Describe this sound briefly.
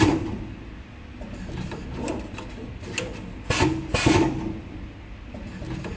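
Automatic wire cut, strip and tinning machine cycling.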